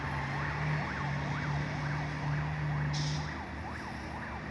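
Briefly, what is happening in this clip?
A heavy vehicle's engine running with a steady low drone.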